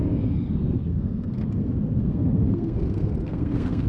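Wind buffeting the microphone on a boat at sea: a steady, irregular low rumble.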